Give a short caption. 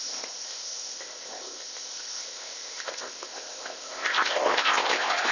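A steady high-pitched insect drone with a few faint knocks.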